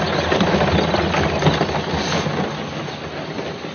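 Styrofoam brooder-box lid scraping and squeaking against the box as it is slid shut, a steady rough rubbing that fades slightly towards the end.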